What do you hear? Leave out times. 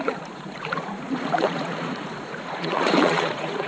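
Shallow seawater lapping and sloshing right at the microphone, with irregular small splashes.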